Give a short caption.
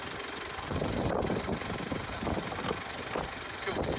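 A Mitsubishi Pajero's engine idles with a low hum while a series of sharp clunks and knocks comes from the car's door and bonnet being opened, latched and propped.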